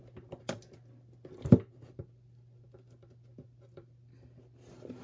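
Scissors clicking and cutting at a cardboard box, with scattered small taps and one sharper knock a little under two seconds in, over a faint low hum.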